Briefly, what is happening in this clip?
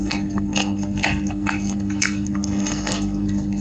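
Close-miked chewing and biting of roast chicken and rice eaten by hand: a run of irregular mouth clicks and crunches, a few sharper ones standing out. A steady low hum runs underneath.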